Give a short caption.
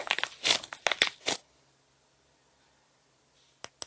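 Dried plaster clay crackling and crunching as hands squeeze it and break its hard crust, a dense run of sharp crackles.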